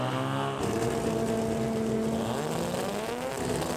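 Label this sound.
drag car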